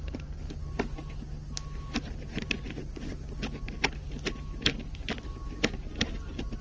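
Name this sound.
wood fire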